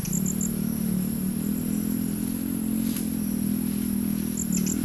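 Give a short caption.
Insects shrilling steadily in high, thin tones.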